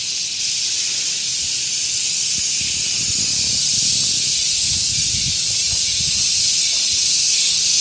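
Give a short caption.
Cicadas buzzing in a steady, high, hissing chorus that never lets up. Irregular low rumbles come and go on the microphone underneath.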